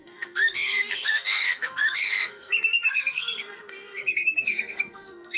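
Cockatiel chattering in a string of scratchy bursts, then whistling high, held, warbling notes in three phrases.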